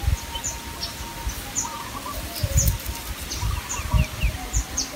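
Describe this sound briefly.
Small birds chirping: a steady string of short, high, falling chirps, over irregular low thumps.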